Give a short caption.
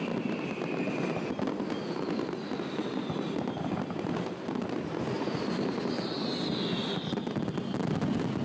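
Fireworks show.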